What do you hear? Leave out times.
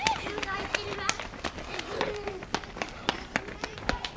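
Roadside spectators talking indistinctly.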